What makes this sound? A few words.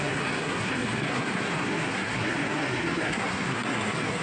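ambient noise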